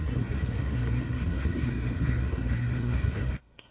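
Parker Majestic manual surface grinder running: a steady low rumble with several steady high whining tones over it. It cuts off abruptly shortly before the end.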